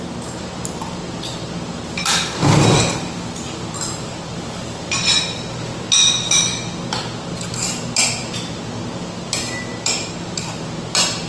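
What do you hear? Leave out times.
Metal spoon clinking and scraping against a ceramic bowl, in irregular single strikes.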